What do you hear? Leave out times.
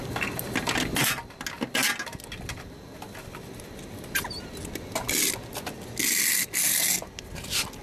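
Metallic clinks, knocks and rattles of tools and the floor jack while the refitted fuel tank is being fastened under the car.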